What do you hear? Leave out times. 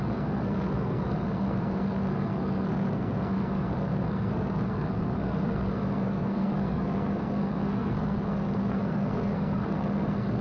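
Spitfire's Rolls-Royce Merlin V12 engine droning steadily in cruise flight, heard from inside the cockpit: a strong, even low hum over a dense roar of engine and airflow.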